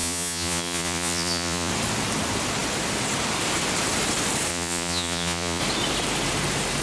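Steady outdoor noise, an even hiss, with a few brief high chirps about one and a half and four and a half seconds in.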